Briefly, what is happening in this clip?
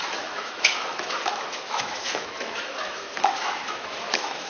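Pickleball rally at the net.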